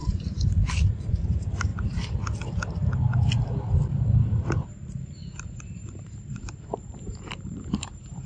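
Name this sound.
leaf litter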